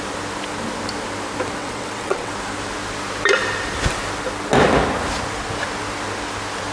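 A few light clicks, then two sharp knocks about three and four and a half seconds in, the second ringing briefly: a glass beaker knocked and set down on hard surfaces as it is handled. A steady low hum runs underneath.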